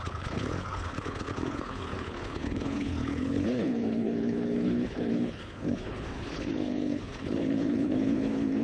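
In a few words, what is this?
motorcycle engine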